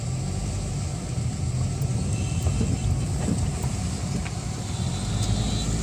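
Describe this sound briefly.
Engine and tyre noise of a moving car heard from inside the cabin.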